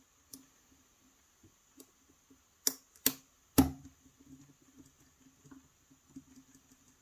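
Small metal clicks and faint tapping from a hook pick working the pin stacks of a pin-tumbler challenge lock under tension, with three sharper clicks a little past the middle. The lock gives several clicks per pin, which the picker takes for serrated pins or threaded chambers.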